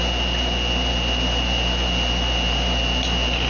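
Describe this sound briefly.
Steady low electrical hum with a thin, constant high whine: the background noise of a computer screen recording.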